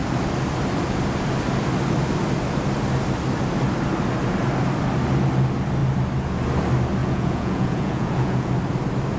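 Steady, loud din of brewery packaging-plant machinery, with a low, unchanging hum beneath it.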